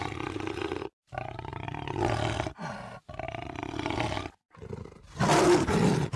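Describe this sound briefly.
Jaguar roaring, a long string of separate calls spliced together with abrupt cuts and short silent gaps between them.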